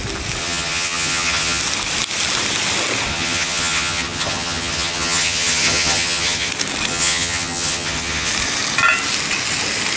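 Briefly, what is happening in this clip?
Sirloin steak sizzling in a cast-iron pan over a wood fire.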